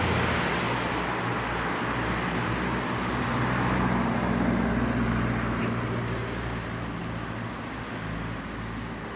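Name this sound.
car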